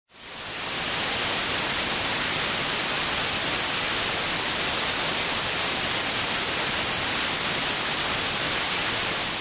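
Television static: a steady, hissing white-noise rush that fades in within the first second and tails off near the end.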